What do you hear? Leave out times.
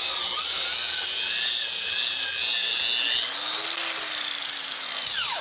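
Angle grinder with a twisted-knot wire cup brush scrubbing old paint off weathered wooden deck boards: a steady high motor whine over harsh wire scratching.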